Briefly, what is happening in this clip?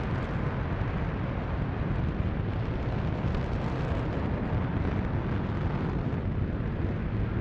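RS-25 liquid-hydrogen/liquid-oxygen rocket engine running steadily in a ground test firing: a continuous deep roar that holds an even level, with no pauses or changes.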